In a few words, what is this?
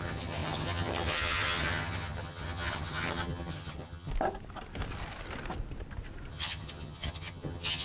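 tarp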